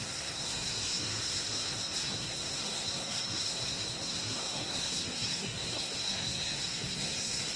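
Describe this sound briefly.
An aircraft turbine engine running steadily: a constant high whine over a rushing roar, with no change in pitch or level.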